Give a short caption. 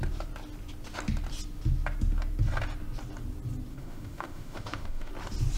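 Light clicks and scrapes of RCA plugs being pushed into the rear phono jacks of a mid-1980s NAD amplifier, bridging the pre-out and main-in sockets so signal can reach the power amplifier. A faint steady hum runs underneath.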